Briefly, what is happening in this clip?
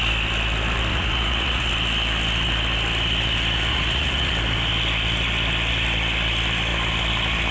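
Massey Ferguson 265S tractor's diesel engine running steadily under load while pulling a tillage implement through the soil.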